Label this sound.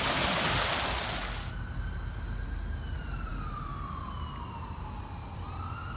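siren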